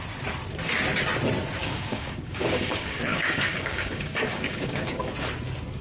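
Irregular scraping strokes of a plastering tool working wet cement plaster on a ceiling.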